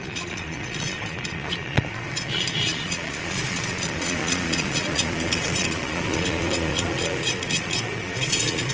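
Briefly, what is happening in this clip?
Steel spokes and spoke nipples clinking and tapping against a chrome Honda CD 70 motorcycle rim and hub as the wheel is laced by hand: light metallic clicks, coming in several denser clusters, over steady background noise.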